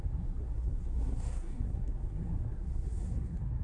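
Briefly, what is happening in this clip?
Steady low rumble of engine and road noise inside a moving car, with a few louder swells as other vehicles pass and occasional brief clicks.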